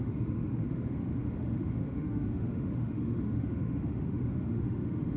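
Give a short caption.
Steady drone of a Boeing 737-800's CFM56 jet engines heard inside the passenger cabin, a low, even rumble with a faint constant hum that does not change.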